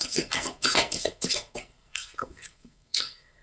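A deck of tarot cards being shuffled overhand by hand: a quick run of light clicks and slaps as packets of cards drop from one hand into the other for about two seconds, then only a few scattered taps.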